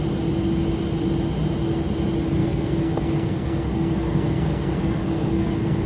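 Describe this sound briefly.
Boeing 747 cabin noise while taxiing: the jet engines' steady rumble heard from inside the cabin, with a steady low hum over it that does not change in pitch or loudness.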